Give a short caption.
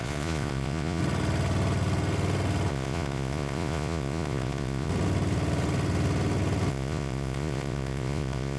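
Small 3.5 hp gasoline engine mounted inside a wooden rowboat, running steadily as it pushes the boat.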